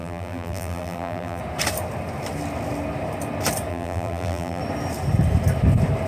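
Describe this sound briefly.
Kodal (short-handled hoe-spade) digging into soil to lift taro corms: a couple of sharp clicks.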